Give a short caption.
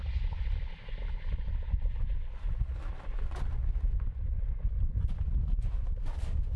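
Molten copper, brass, bronze and orpiment alloy poured from a crucible into a cast-iron pot of sour quenching liquid, hissing and sizzling as it quenches.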